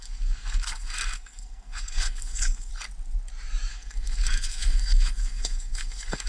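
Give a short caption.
Irregular crunching and rustling of dry leaf litter, twigs and brush as someone moves through scrub around a tree, with a gloved hand handling the trunks. A steady low rumble of wind or handling on the microphone runs underneath.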